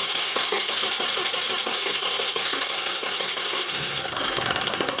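A 2002 Mini Cooper's 1.6-litre four-cylinder engine is cranked and fires up, running loudly with a fast, even rhythm. About four seconds in it drops to a quieter, steady idle. The engine runs, so it is not seized; the hard cranking came from a seized alternator.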